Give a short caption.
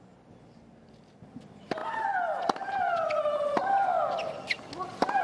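Professional women's tennis rally.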